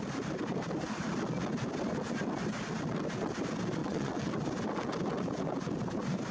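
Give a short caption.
Steady, loud wind rushing and buffeting over the camera's built-in microphone, a continuous rumbling hiss with no engine tone standing out.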